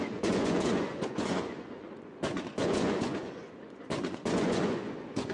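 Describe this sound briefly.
Aerial fireworks bursting in quick succession.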